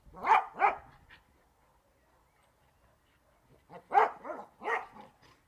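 A dog barking at the ball it is playing with: two quick barks just after the start, then a run of four or five about four seconds in.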